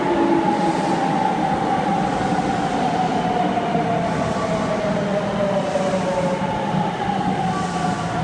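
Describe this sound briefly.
An electric commuter train pulls into the station and brakes to a stop. A rumble from the approach gives way to the traction motors' whine falling steadily in pitch as it slows.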